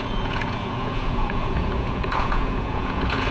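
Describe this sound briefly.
Motorcycle on the move, heard from the bike.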